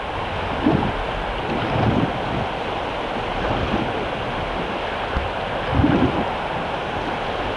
Jūrmala, Latvia, on the shore
hydrophones buried in the sand on the seachore, near the water
22 August 2015, 10:00